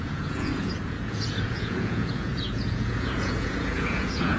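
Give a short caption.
Small birds chirping, many short high calls over and over, above a steady low rumble of outdoor noise.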